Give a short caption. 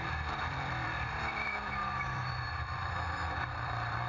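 Race car engine heard from inside the cockpit at racing speed, revving up through the gears with the pitch climbing and dropping back at each shift, and falling as it slows for corners, over steady wind and road noise.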